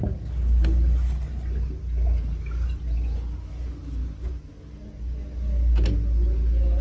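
LG TurboWonder top-load washing machine at the start of a spin-only cycle, its drum not yet spinning: a steady low hum with water draining. A few sharp knocks.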